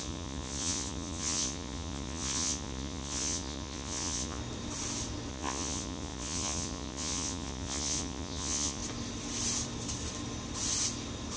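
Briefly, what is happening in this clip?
Long-handled broom sweeping a paved floor.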